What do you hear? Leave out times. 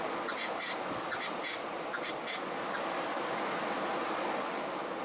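Red-legged partridge calling.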